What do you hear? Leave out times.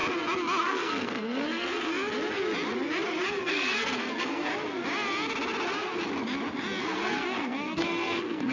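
Several sport motorcycle engines revving hard, over and over, with the pitch climbing and falling again and again during tyre burnouts.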